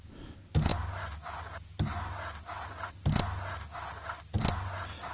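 Roland SP-404 MKII sampler pads triggering recorded samples of a Pringles can being slid and tapped on a table: five hits about one and a quarter seconds apart, each a sudden scrape that dies away.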